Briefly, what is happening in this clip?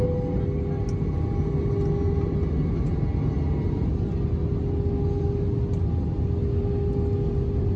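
Cabin noise inside an Airbus A320 airliner descending on approach: a steady rumble of engines and airflow with an even hum running through it.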